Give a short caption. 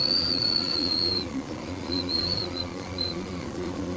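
Amtrak passenger train running along the track.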